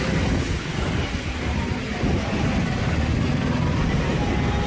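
Steady outdoor background rumble, low and even, with faint distant voices.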